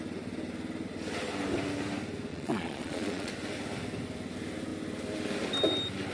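Honda automatic scooter engine running as it moves off and rides slowly along a dirt track, a few small knocks from the bumpy ground, and two short high beeps near the end.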